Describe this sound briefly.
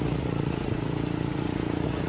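Motorcycle engine of a remork-moto, a motorcycle towing a passenger carriage, running steadily while riding along, with road and wind noise; the engine note shifts a couple of times.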